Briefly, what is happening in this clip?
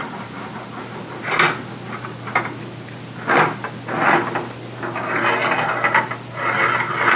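The ball inside a Perplexus Epic maze sphere rolling and clicking along its plastic tracks as the sphere is turned in the hands: irregular clicks and taps, with a few short rattling rolls.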